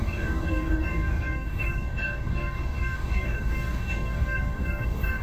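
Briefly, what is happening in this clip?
Railroad crossing warning bell ringing in evenly repeating dings over a low rumble, as the crossing gates come down: the crossing is signalling an approaching train.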